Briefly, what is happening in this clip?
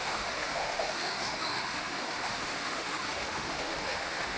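A stream running nearby, a steady rush of flowing water.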